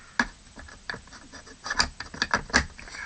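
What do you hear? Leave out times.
Craft tools and pieces handled on a tabletop.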